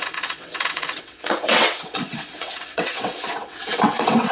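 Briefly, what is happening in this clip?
Hands handling and fitting the foam-padded heater core into its heater housing: scattered clicks, scrapes and rustles.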